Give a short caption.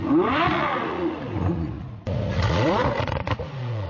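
Three supercars revved one after another, standing still, through QuickSilver sport exhausts: first a Ferrari 812's naturally aspirated V12.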